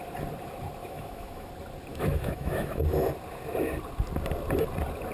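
Underwater sound picked up by an action camera in its waterproof housing: a muffled, steady rumble of moving water, with irregular louder swells and a few short knocks between about two and four and a half seconds in.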